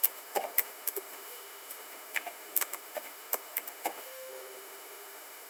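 Computer keyboard keys tapped while an email address is typed: a dozen or so light, uneven clicks that stop about four seconds in.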